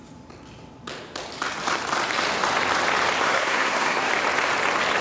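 Audience applauding: a few scattered claps about half a second in, swelling into full, steady applause.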